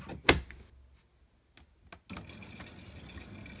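Miele front-loading washing machine starting a wash: the detergent drawer shuts with a sharp knock about half a second in, then a couple of faint clicks, and from a little past halfway water runs in through the inlet as a steady hiss.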